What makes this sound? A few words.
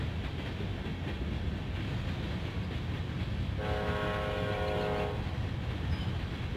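train horn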